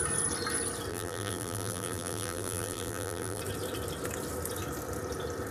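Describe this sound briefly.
Gas stove burner under a steel wok running with a steady rushing hiss.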